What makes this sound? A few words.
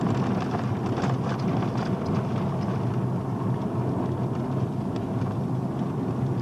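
car, river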